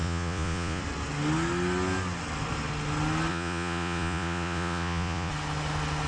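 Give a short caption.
Two-stroke engine of a 1983 Polaris Cross Country Indy snowmobile under way, revving up and easing off several times between longer stretches of steady cruising.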